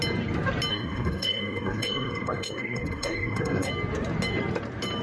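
Railroad crossing signal bell ringing in evenly spaced strokes, about two a second, each stroke ringing on. Underneath is the steady rumble of the miniature train rolling on its track.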